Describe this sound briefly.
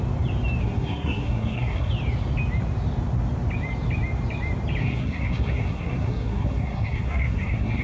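Small songbirds chirping and trilling in a series of short phrases, one a rapid run of repeated notes, over a steady low outdoor rumble.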